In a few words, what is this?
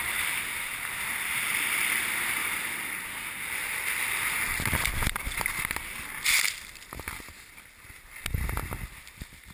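snowboard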